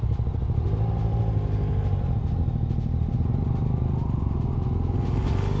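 Yamaha MT-09's inline three-cylinder engine pulling away and running at low, steady revs as the motorcycle rides off, its pitch climbing a little near the end.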